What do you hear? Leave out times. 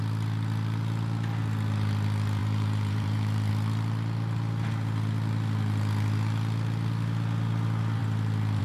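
Farm tractor engine running steadily as the tractor works its front loader moving snow.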